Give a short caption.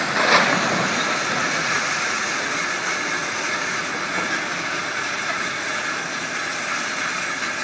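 A section of concrete building collapsing under demolition.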